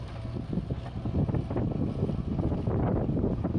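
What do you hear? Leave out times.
JCB 3DX backhoe loader's diesel engine running steadily under load as the backhoe arm digs and swings a bucket of soil over to a trolley. Wind buffets the microphone throughout.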